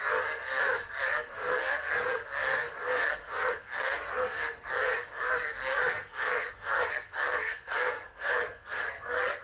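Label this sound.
frog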